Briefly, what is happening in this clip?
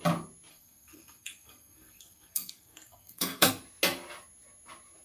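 Eating sounds at a shared meal of curry rice.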